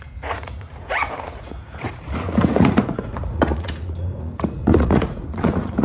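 Hand tools being handled in a plastic Milwaukee Packout box: screwdrivers and pliers clicking and knocking against each other and the case in a series of short knocks, the loudest nearly three seconds in.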